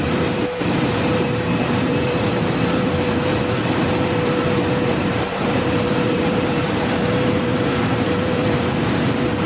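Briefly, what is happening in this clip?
TGV V150 high-speed test train running at about 570 km/h.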